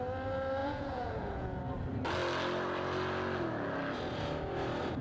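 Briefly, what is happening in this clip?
Drag car accelerating down the strip in the distance, its engine pitch climbing, dropping at a gear change and climbing again.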